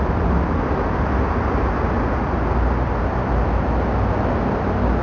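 Steady outdoor background noise, a low uneven rumble with a hiss above it: wind on the camcorder microphone and distant city traffic.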